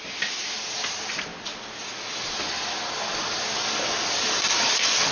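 Light clicks and taps of petri dishes being handled on a table over a steady faint hiss, with a few brighter clicks near the end as a dish is set down or closed.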